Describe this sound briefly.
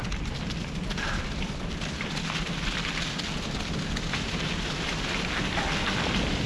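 Bicycle riding over a rough farm trail.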